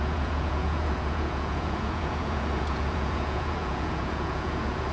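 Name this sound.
ship engine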